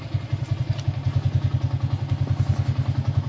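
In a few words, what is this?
motorcycle engine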